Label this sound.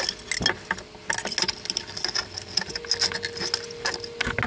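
cordless drill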